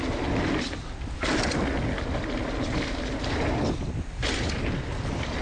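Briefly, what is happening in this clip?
Wind rushing over a GoPro action camera's microphone and mountain-bike tyres rumbling on a dirt trail.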